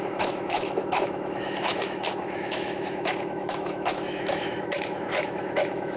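Irregular scrapes and crinkles of aluminium foil, about two or three a second, as a gloved hand pulls softened, half-melted HDPE plastic down off the sides of a foil-lined pan, over a steady low hum.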